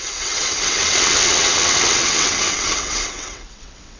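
A steady rushing noise, like wind or surf, swells up out of silence within the first half second, holds, and eases off shortly before the end.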